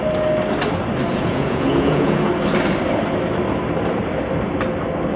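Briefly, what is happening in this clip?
Moving walkway running: a steady mechanical rumble with a constant hum through it and a few light clicks from the moving treadway.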